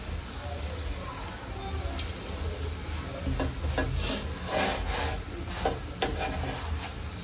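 A wooden spatula pressing and rubbing a chapathi on a hot tawa, with a faint sizzle of the flatbread cooking. From about three seconds in, the spatula makes a string of short scrapes and pats against the griddle.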